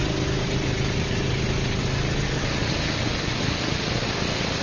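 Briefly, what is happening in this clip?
Twin Honda 16 hp engines of a fiberglass outrigger boat running steadily at speed, a constant engine drone over the rush of water and wind.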